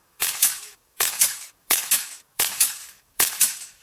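Break-barrel air rifle, a Gamo Delta Fox GT Whisper, firing five shots in quick succession, each a pair of sharp cracks, sped up so they come about every three-quarters of a second.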